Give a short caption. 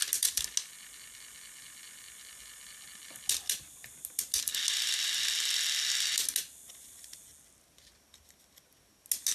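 Philips SER1 cassette tape mechanism under test with a new resin gear: groups of plastic clicks and clacks as its levers are pressed and the mechanism engages. Between them come three stretches of its small motor and gear train whirring steadily. The new gear is working.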